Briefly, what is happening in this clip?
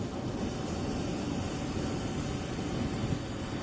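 Jet engine noise of an Ilyushin Il-76 freighter coming in to land, its four turbofans running with a steady high-pitched whine over the rushing sound.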